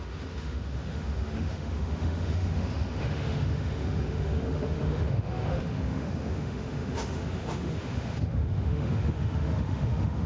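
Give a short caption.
Wind buffeting the microphone outdoors: a loud, unsteady low rumble.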